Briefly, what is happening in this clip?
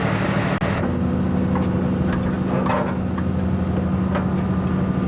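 Steady hum of a minesweeper's engines and deck machinery, heard from the working stern deck.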